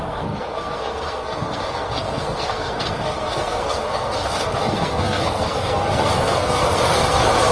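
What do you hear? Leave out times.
Diesel-hauled passenger train passing close by. It grows steadily louder as it approaches.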